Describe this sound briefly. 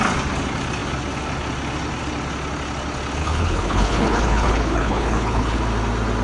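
Freshly rebuilt Allis-Chalmers Two-Ten tractor's six-cylinder diesel engine running loud on a cold start.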